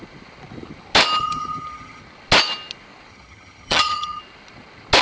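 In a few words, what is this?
pistol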